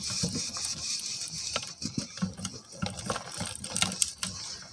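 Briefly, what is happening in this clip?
Lumps of pure dry cement crumbling between the fingers, the grains and powder falling onto a plastic strainer grate as a dense crackle of small ticks, broken by a few brief pauses.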